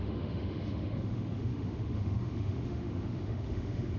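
Steady low rumble of supermarket background noise, even throughout.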